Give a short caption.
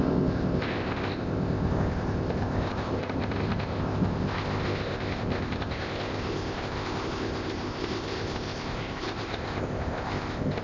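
Wind buffeting the microphone of a camera on a moving motorcycle, with the bike's engine running underneath.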